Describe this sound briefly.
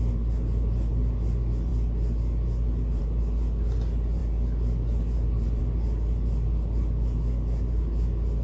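Paintbrush strokes scratching lightly on the bare wood of a small wooden birdhouse, over a steady low hum.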